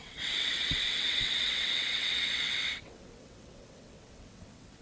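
A long draw on a Horizon Tech Arctic sub-ohm vape tank fitted with a 0.5-ohm coil: a steady hiss of air pulled through the tank while the coil fires. It starts about half a second in, lasts about two and a half seconds, and cuts off abruptly.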